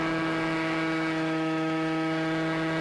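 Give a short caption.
Radio-controlled model airplane's motor and propeller running steadily at high throttle, heard loud and close from a camera on the plane. The pitch sags slightly a few times.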